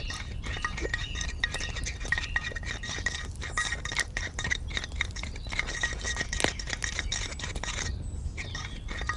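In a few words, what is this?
spoon clinking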